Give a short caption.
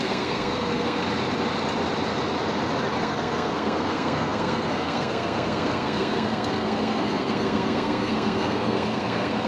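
Belt-driven three-mouth gear chaff cutter running on its electric motor, a loud, steady mechanical noise that holds even throughout.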